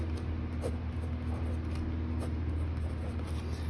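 Pen writing on notebook paper: a few faint short strokes as numbers and fraction bars are written, over a steady low hum.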